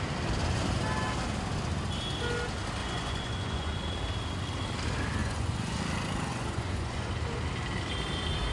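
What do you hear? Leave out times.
Dense, slow city road traffic: a steady rumble of truck, bus, auto-rickshaw and motorcycle engines, with short horn toots now and then.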